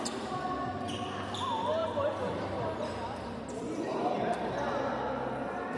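Badminton rackets striking shuttlecocks in a series of sharp cracks, with sneakers squeaking on the wooden court floor about two seconds in, over chatter in a large echoing sports hall.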